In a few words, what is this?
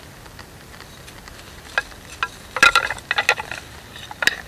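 bow saw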